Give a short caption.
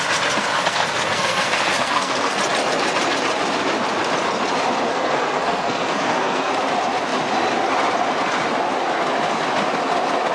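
Narrow-gauge steam train with two steam locomotives passing, its coaches running steadily over the track.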